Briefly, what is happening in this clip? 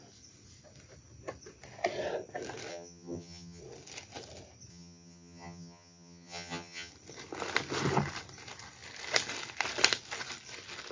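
Unboxing by gloved hands: cardboard box flaps and plastic bags rustling and crinkling in scattered handling noises.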